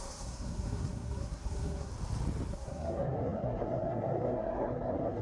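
Car driving at road speed: steady road rumble and wind noise. About three and a half seconds in it changes abruptly to a louder wind rush buffeting a camera mounted outside on the car.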